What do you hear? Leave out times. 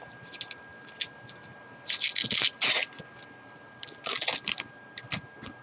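A foil Panini FIFA 365 sticker packet being torn open by hand: short bursts of crinkling and ripping wrapper with small crackles between.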